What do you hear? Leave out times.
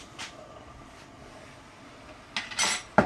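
Kitchen utensils clinking and knocking against a dish while spices are added.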